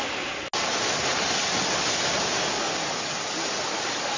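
Small waves washing up on a sandy beach, a steady rush of surf, broken by a brief dropout just under half a second in.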